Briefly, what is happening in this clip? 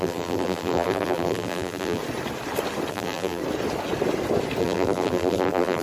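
Wind buffeting the microphone together with the running noise of a moving vehicle: a steady, rushing rumble that swells and eases a little.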